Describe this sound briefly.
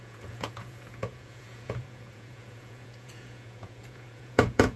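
Wire spider strainer knocking against the stock pot and bowl while spent vegetables and chicken bones are scooped out of the broth: a few light taps.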